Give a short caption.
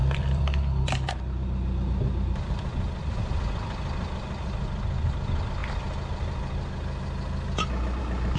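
Car engine idling steadily while the tyre rolls over things and crushes them, with a scatter of sharp cracks and crunches: a plastic toy keyboard breaking and an aluminium soda can being flattened.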